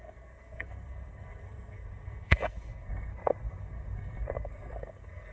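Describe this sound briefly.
Low, steady rumble of a car's engine and road noise heard from inside the moving car's cabin.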